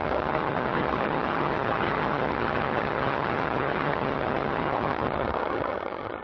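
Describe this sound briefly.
Air rushing and buffeting over the microphone of the onboard camera on a Mini Talon RC plane in flight, with a faint steady tone from its Sunnysky 2212 brushless motor underneath.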